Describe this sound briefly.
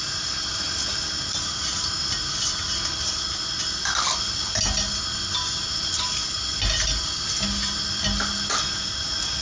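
Cumin seeds, cardamom pods and a bay leaf frying gently in oil in an enamelled cast-iron pot: a faint steady sizzle. Scattered light clicks and taps come as a silicone spatula stirs the spices, mostly in the first two-thirds.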